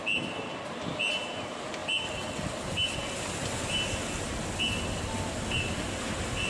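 A bus guide's whistle blown in short, evenly spaced blasts, about one a second, to guide a city bus as it reverses into its bay. A bus engine runs beneath.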